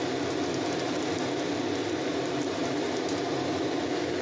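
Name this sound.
frying oil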